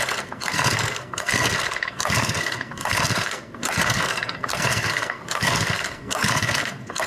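Recoil starter cord on a Honda GX31 four-stroke engine pulled hard again and again, about ten pulls a little under a second apart, each a rasping whir as the engine cranks over without firing. This is a cranking compression test with the spark plug out, a compression gauge in its place and the throttle closed.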